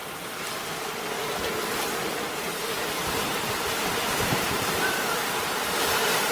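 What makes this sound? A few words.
ocean waves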